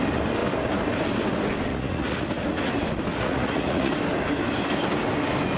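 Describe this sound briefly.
Intermodal freight train of highway trailers on flatcars passing close by: a loud, steady rumble with the clickety-clack of wheels over the rail joints.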